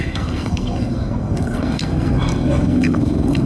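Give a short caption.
A person biting into and chewing crisp raw fruit close to the microphone: crunching, with scattered short clicks and smacks.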